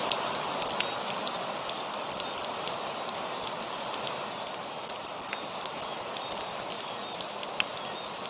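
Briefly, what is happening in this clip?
Heavy rain falling steadily, with many close drops ticking sharply on a surface.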